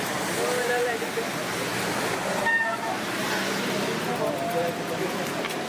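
Steady rushing noise of a bicycle riding on a wet road in the rain, heard on a camera mounted on the bike, with people's voices calling over it.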